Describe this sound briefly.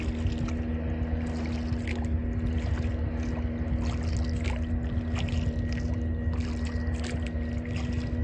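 Small boat's outboard motor running steadily as the boat moves along.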